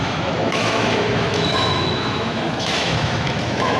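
Badminton shuttlecock struck by rackets in a rally: two sharp smacks about two seconds apart, with short squeaks between them, in a reverberant hall.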